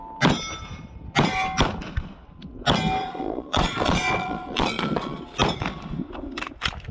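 A 9mm Glock pistol firing about a dozen shots at uneven spacing, roughly one every half second to a second. Each shot is answered by the clang of a hit steel target plate, which rings on briefly.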